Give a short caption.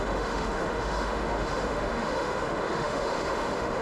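Small stream rushing steadily over rocks.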